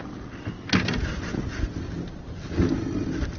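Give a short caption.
Wind buffeting the microphone.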